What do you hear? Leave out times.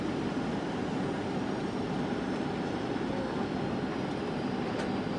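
Steady cabin noise of a Boeing 737-700 in flight: the drone of its CFM56-7B turbofans and the rush of air over the fuselage, with a faint high whine that drifts slightly in pitch. The aircraft is low on its descent to land.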